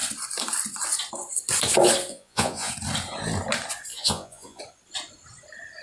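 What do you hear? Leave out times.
A sheet of paper being handled and shifted on a table.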